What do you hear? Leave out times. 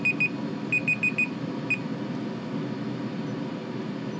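Phone countdown timer alarm going off.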